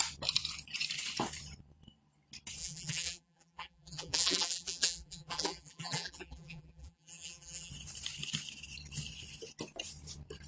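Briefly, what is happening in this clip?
Irregular clicks and rattles of a cordless phone base being taken apart by hand: its plastic housing and circuit boards knocking and scraping as they are lifted out and set down.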